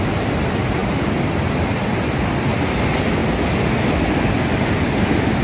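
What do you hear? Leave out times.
Ocean waves breaking on a sandy beach, a steady wash of surf noise.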